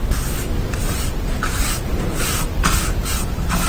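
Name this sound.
paintbrush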